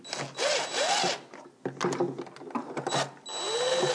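DeWalt cordless driver with a socket, run in short trigger pulls to drive the carburetor mounting bolts home on a small engine. Its motor whine rises and falls in pitch with each pull, about a second in and again near the end, with small clicks in between.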